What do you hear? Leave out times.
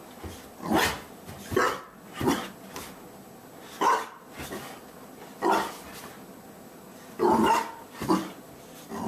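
Boxer dog barking.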